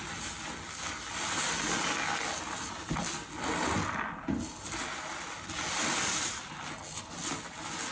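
A sudsy sponge squeezed and kneaded by hand over a sink full of soapy water: wet squelching of foam and water in slow swells, one squeeze after another, with a sharp click about three seconds in.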